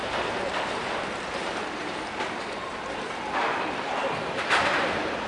L'Aquila, Piazza Duomo - 2017-05-22 11-Piazza Duomo
L'Aquila AQ, Italy, May 2017